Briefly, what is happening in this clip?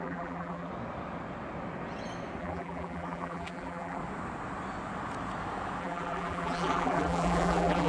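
Steady road traffic noise.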